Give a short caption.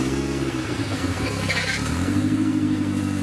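Engine of a modified off-road 4x4 competition truck revving up and down over and over as it crawls and climbs through rough ground.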